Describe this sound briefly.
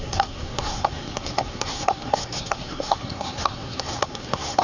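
A knife peeling the skin off a green gourd on a wooden chopping stump.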